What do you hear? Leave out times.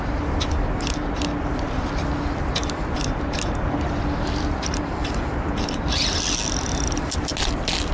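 A fishing reel being cranked to retrieve an ultralight jig, its mechanism giving quick rapid clicks.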